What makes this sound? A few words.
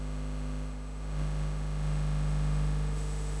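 mains hum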